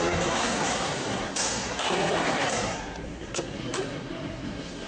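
Elevator doors sliding, a rumbling noise lasting a couple of seconds, then two sharp clicks about half a second apart as a wall call button is pressed.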